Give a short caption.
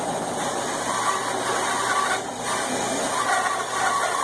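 Band saw running steadily while a wooden board is fed through its blade.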